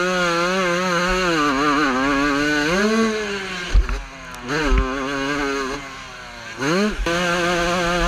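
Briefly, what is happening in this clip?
Two-stroke motocross bike engine racing on the track, revving hard with its pitch rising and falling as the throttle is opened and chopped, cutting back sharply several times.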